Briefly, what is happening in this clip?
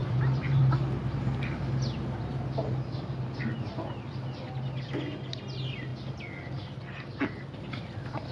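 Domestic ducks feeding at a trough of grain: many quick clicks and taps of bills in the feed.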